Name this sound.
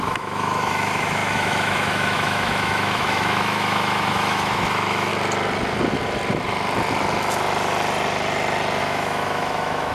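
engine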